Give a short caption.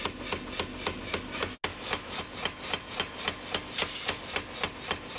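Power hammer pounding a red-hot steel chef's knife blank on its die in rapid, evenly spaced blows, over the steady hum of the running machine.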